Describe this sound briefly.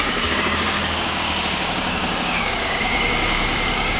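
Renault Kwid's three-cylinder petrol engine, freshly overhauled, idling steadily on its first run after the rebuild.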